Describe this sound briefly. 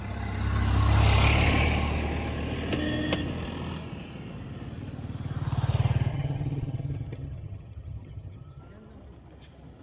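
Motor vehicles passing on the road one after another, each swelling up and fading away.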